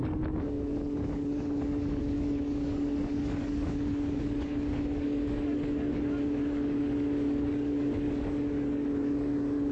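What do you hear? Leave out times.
Chrysler 100 hp two-stroke outboard motor on a bass boat revving up.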